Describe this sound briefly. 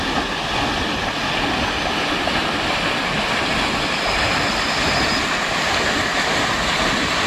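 Steady rush of flowing water, with a few faint bird chirps.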